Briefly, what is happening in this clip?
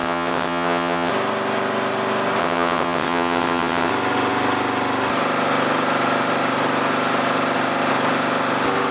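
Lawn tractor's single-cylinder Briggs & Stratton overhead-valve engine being started on the electric starter.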